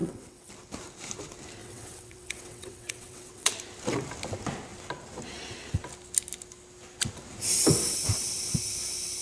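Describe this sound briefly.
Electric staple gun firing staples through jute webbing into an oak chair frame.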